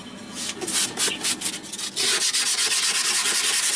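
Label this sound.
sanding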